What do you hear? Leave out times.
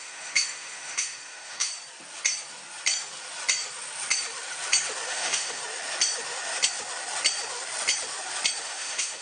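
Vintage mechanical clapping-monkey toys running.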